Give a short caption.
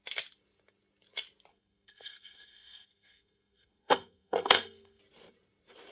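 MDF corner blocks fitted with screw eyes being handled and clacked together. There are a few sharp clicks.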